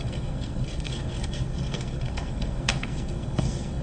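Folded cut paper being handled and opened out over a cutting mat: light scratchy rustles and a couple of sharp clicks, about three seconds in and again shortly after, over a steady low hum.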